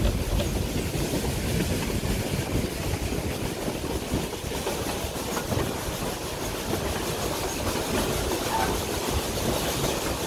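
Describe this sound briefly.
Puffing Billy narrow-gauge steam train carriage rolling along the track: a steady rumble and rattle of wheels on rails heard from aboard.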